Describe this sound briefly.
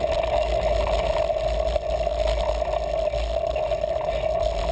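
Riding noise of a mountain bike on a dirt singletrack, picked up by a bike-mounted action camera: a constant low rumble with a steady hum over it.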